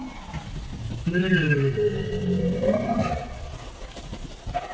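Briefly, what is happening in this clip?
A man yelling and wailing in fright as he rides down a tall tube slide, his voice rising and falling in long cries, with a few sharp knocks from the camera bumping along the way.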